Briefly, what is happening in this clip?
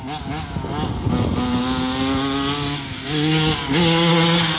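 Suzuki RM85's single-cylinder two-stroke engine under way, its pitch climbing and dropping again and again as the throttle is opened and rolled off through the gears.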